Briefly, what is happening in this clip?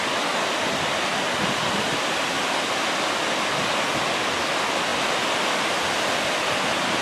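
Steady rushing of a waterfall and the creek below it in a steep rock gorge, an even hiss with no change.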